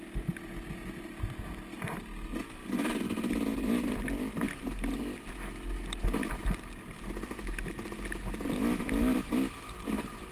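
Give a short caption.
Yamaha dirt bike engine under the rider, revving up and falling back again and again as the throttle is worked through the trail's turns, with scattered knocks and clatter from the bike over rough ground.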